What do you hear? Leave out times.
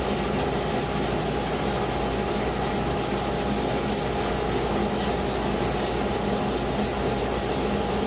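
Bandsaw running and cutting through a pecan log.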